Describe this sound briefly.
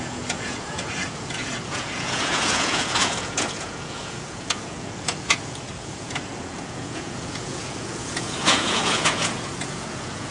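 Steel spatula clanking and scraping on a large iron tawa as liver fries and sizzles.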